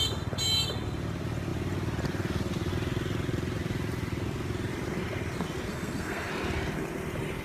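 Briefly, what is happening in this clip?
Street traffic rumble heard from a moving scooter.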